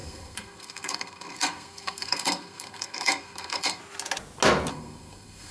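Small plastic push buttons on an electric cooker's control panel being pressed and snapped back into place: a string of sharp, irregular clicks, about ten in all, the loudest one a little over four and a half seconds in.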